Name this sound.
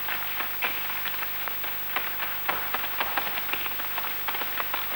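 footsteps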